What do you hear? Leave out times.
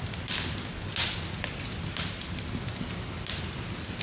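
Wood logs burning in an open fireplace: irregular sharp crackles and pops over a steady low rumble of the flames.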